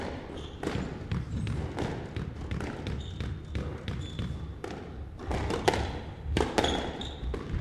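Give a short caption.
Squash rally: an irregular run of sharp hits as the ball is struck by racquets and slaps off the court walls and floor, with short high squeaks from the players' shoes on the hardwood floor.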